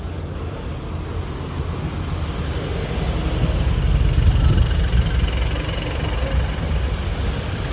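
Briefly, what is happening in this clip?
City street traffic.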